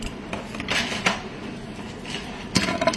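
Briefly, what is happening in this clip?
Metal costume jewellery clinking and rattling as pendants and a gold-bead mala are handled: scattered short clicks and jingles.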